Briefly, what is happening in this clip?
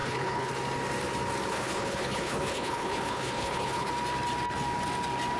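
Case IH Puma 230 CVX tractor's six-cylinder diesel engine running steadily under load while pulling a five-furrow reversible plough through the soil.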